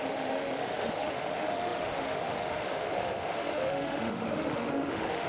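Gas chainsaw running steadily while cutting into a large tree stump, slicing a cross-section slab.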